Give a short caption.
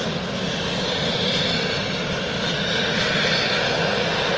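Steam-hauled train heard from a distance, a steady rumble and roar with no distinct chuffs.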